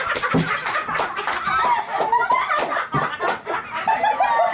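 A group of people laughing hard together, several voices at once, with a number of sharp smacks mixed in.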